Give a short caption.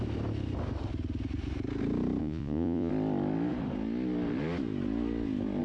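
Dirt bike engine revving up and down continually as the bike is ridden along a dirt trail, with rattles and knocks from the bike over rough ground.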